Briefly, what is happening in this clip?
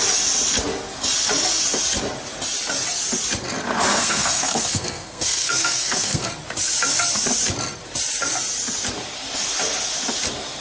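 Rotary bottle-cap liner inserting machine running on compressed air.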